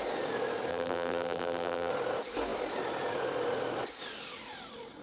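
DeWalt abrasive chop saw cutting through thick-walled 3-inch square steel tubing: a steady, loud grinding run that dips for a moment about two and a half seconds in. Near the end the sound drops in level and its pitch slides downward.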